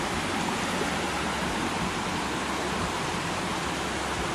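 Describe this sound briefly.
Rushing water of Soco Falls and its rocky creek cascading over boulders, a steady, even hiss.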